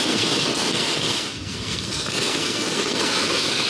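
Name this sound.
skis on snow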